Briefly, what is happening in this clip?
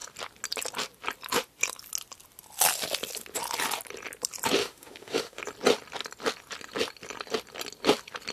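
Crispy BBQ Golden Olive fried chicken being bitten and chewed close to the microphone, its batter crust crunching loudly.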